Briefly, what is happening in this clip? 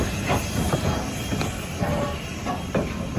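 Strasburg Rail Road steam locomotive No. 89 and its tender rolling slowly past at close range. Rods and wheels clank and knock irregularly, with brief squeals from the wheels on the rail.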